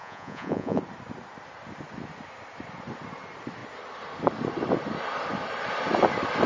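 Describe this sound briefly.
Two passenger trains hauled by Siemens Krauss-Maffei class 120 "HellasSprinter" electric locomotives pass one after the other, each a loud rush of wheel-on-rail noise that builds up and fades away. The first pass cuts off suddenly, and a few sharp clicks come before it.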